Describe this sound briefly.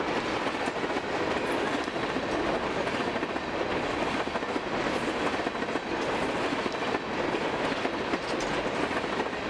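Empty steel coal hopper cars of a long freight train rolling past at speed: a steady wheel-on-rail rolling noise with faint repeated clacks running through it.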